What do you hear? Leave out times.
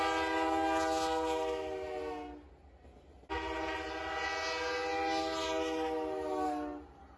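Canadian Pacific diesel freight locomotive's air horn sounding four blasts, long, short, long and long, as a warning for a road crossing. A steady low rumble of the approaching train runs underneath.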